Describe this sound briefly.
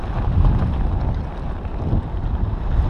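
Wind buffeting the microphone of an action camera on a moving bicycle.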